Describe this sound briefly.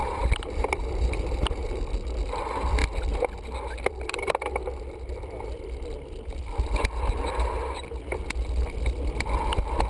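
Mountain bike riding down a rough dirt singletrack: a steady rumble of knobby tyres on dirt and leaf litter with wind buffeting the camera's microphone, broken by frequent clattering knocks from the bike over rocks and roots.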